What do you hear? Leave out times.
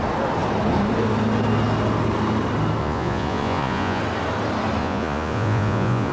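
Street traffic with a car engine humming as a Chevrolet Corvette sports car drives past.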